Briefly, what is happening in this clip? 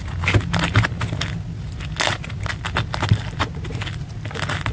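Clear slime being stretched, squeezed and pressed by hand, making irregular soft sticky clicks and pops.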